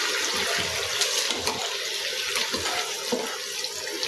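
Watery chilli sauce sizzling and bubbling hard in an oiled frying pan over a gas flame, a steady hiss with a few light scrapes and ticks of a metal spoon stirring it.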